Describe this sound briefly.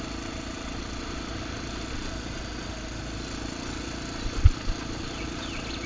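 ATV engine running steadily while the quad drives along a dirt trail.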